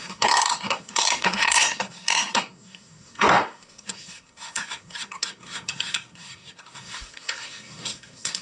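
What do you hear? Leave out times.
Hand socket ratchet clicking in several spells of rapid ratcheting as nuts are run off the studs of a Honda EB 6500 generator's air-cleaner housing, with clinks of the socket on metal.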